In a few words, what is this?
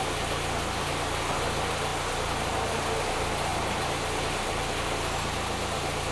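car convertible top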